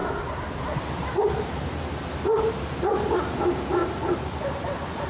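A dog barking in short, high yips: two single barks about a second and a half and two and a half seconds in, then a quick run of softer ones.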